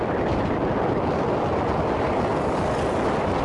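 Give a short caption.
Steady rush of wind over the microphone mixed with motorbike engine and road noise, at an even speed with no revving.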